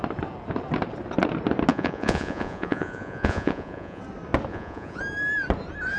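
A fireworks finale: a rapid, continuous string of aerial shell bursts, with booming reports and crackling. About halfway through, and again near the end, high held whooping cries rise above the bursts.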